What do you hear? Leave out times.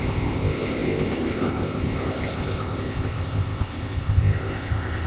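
Electric commuter trains running through the station, a steady rumble of wheels and running gear.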